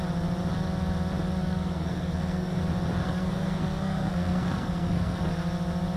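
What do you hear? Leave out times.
Drone's motors and propellers humming steadily while it hovers, a strong droning tone whose pitch wavers slightly.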